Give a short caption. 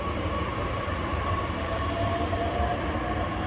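DB class 442 Bombardier Talent 2 electric multiple unit moving along the track, with a steady rumble of wheels on rail and several whining tones from its electric traction drive.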